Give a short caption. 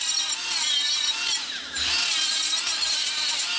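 Cordless Milwaukee rotary tool grinding a steel plate held in a vise with an abrasive wheel.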